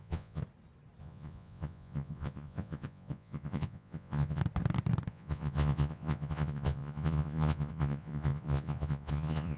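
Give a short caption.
Aerial fireworks shells bursting.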